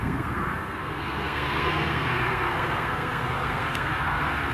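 Steady distant engine drone over outdoor background noise, with a low hum joining about one and a half seconds in. A single sharp click comes near the end.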